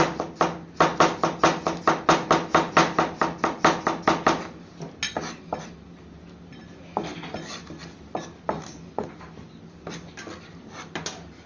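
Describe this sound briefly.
Chef's knife slicing a cucumber on a plastic chopping board.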